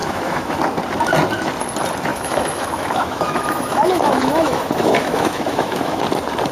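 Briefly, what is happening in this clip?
Cyclocross bikes riding past over a dirt track covered in fallen leaves, with many scattered clicks and rattles, under indistinct voices.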